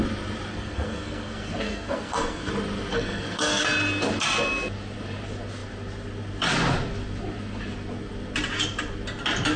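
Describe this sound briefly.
Commercial kitchen work: dishes, containers and utensils clattering, with scattered sharp knocks as things are set down and cupboards or lids shut, over a steady low hum.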